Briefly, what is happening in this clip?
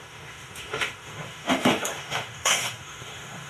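Metal spoon knocking and scraping against a stainless steel bowl as noodles are pushed out of it into a pot.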